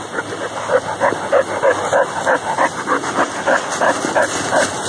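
Dog panting quickly, a regular run of short breaths about three a second that starts about half a second in and stops shortly before the end.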